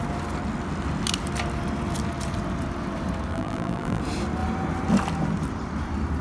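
Electric mobility scooter riding along a paved trail: a steady thin motor whine over the low rumble of its wheels, with scattered clicks and a brief knock about five seconds in.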